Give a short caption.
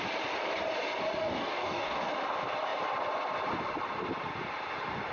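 Steam locomotive and a rake of heritage passenger carriages rolling past, wheels clattering over the rail joints with irregular knocks.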